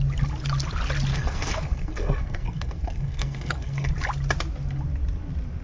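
Shallow water sloshing and trickling, with irregular small splashes and clicks, as someone moves through it among palm stems.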